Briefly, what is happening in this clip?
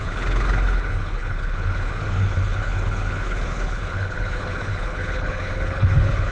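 Go-kart engine running under an onboard camera as the kart laps the track, the sound swelling and dipping with throttle through the corners, with wind noise on the microphone.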